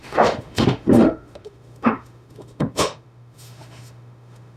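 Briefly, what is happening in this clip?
Cast-iron and steel parts of an antique belt lacer being handled and fitted together: irregular clinks, knocks and light scrapes of metal, some of them quite sharp. A faint steady low hum sits underneath.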